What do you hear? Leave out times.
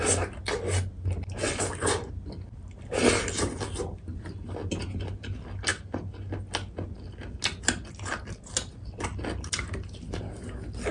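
Close-miked chewing of beef rendang and rice eaten by hand, in irregular mouthfuls with many short clicks and crunches.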